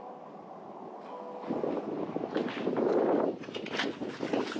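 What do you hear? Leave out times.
Pickup truck tailgate being lowered.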